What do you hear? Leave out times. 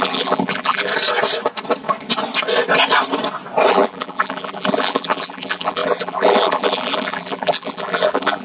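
Close-miked eating of thick fried rice noodles.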